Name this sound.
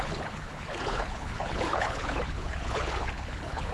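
lapping waves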